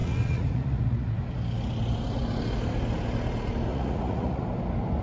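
Cars driving past on a road: a deep engine note fading away in the first second, then a steady, quieter engine and tyre sound as another car goes by.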